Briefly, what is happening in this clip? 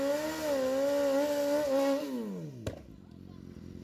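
Sportbike engines at a drag strip. First a bike's engine is heard far down the track, its pitch dropping as it fades and slows. After a sudden cut, a sportbike engine is held at high revs for a burnout, blips through several quick revs.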